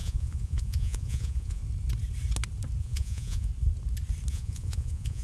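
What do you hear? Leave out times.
Wood fire crackling in a fireplace: irregular small pops and snaps over a low, steady rumble.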